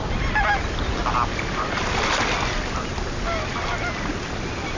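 American flamingos calling with faint, goose-like honks, several short calls scattered through, over a steady background hiss.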